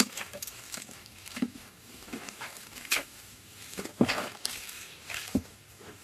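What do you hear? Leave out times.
Water sloshing and splashing in a tub as a dog is scrubbed with hands and a soapy sponge: irregular short splashes and knocks, a few of them louder.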